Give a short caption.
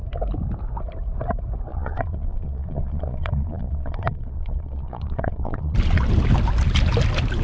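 Strong wind buffeting the microphone: a heavy, steady low rumble.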